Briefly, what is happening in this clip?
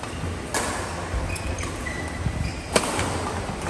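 Badminton rally.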